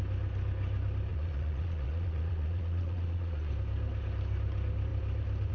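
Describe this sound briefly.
Ursus 902 tractor's diesel engine running steadily under load while pulling a plough.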